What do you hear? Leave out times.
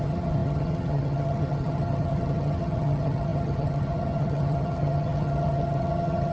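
Mercedes-Benz O405NÜ city bus's diesel engine running with a low rumble, under a steady whine that drifts slowly upward in pitch.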